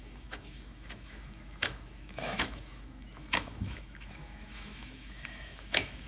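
A large ball of slime being kneaded and squeezed by hand, giving off a string of sharp wet clicks and pops, the loudest about two, three and a half and six seconds in, with a short squelch around two and a half seconds.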